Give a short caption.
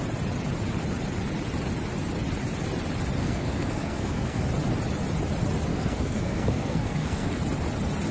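A flooded river in spate rushing past, a loud, steady hiss and rumble of fast, churning muddy water.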